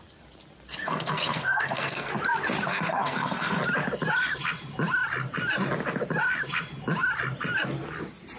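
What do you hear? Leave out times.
Hands working at a clay oven's metal tray.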